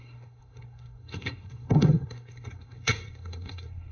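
Clicks and knocks of a screwdriver and hands working on the opened Blu-ray player's circuit boards and plastic chassis. A few light taps come first, then a louder knock about two seconds in and a sharp click about a second later.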